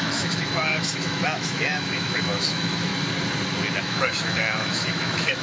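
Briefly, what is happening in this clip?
VFD-driven water booster pump running steadily: a continuous mechanical drone with a thin, steady high whine over a low hum.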